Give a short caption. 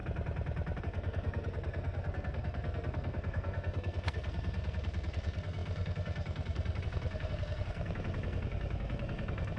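Fishing boat's engine running steadily at an even, unchanging pace.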